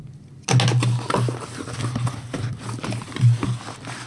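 Cardboard shipping case being opened and handled: flaps scraping and rustling, with irregular sharp taps and clicks that start suddenly about a second in.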